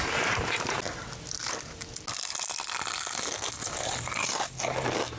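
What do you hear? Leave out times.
Crispy batter of a Jollibee fried chicken drumstick crunching as it is bitten and chewed close to a clip-on microphone.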